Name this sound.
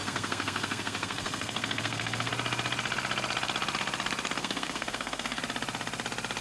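boat engine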